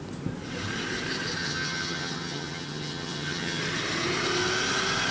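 A car's engine revving as its tyres spin on an icy, snow-covered hill, a hissing whine that comes in about a second in and grows louder in the second half, with the engine note rising. A short click comes just before it.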